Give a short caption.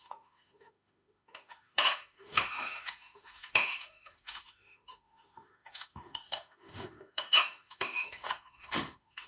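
Metal spoon clinking and scraping against a plate as rice and vegetables are scooped up, with chewing in between.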